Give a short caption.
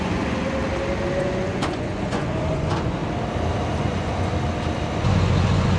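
Fire trucks' engines running steadily at a low hum, the pitch and level shifting abruptly a few times.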